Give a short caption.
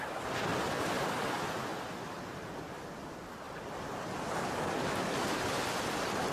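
Ocean surf: waves breaking against a seawall and washing over the promenade, a rushing noise that swells and eases with each wave.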